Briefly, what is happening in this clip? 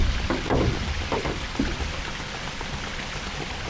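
A steady soft hiss of outdoor noise with a few light clicks.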